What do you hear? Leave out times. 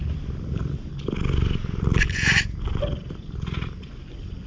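Domestic cat purring steadily up close while being stroked, a sign of contentment.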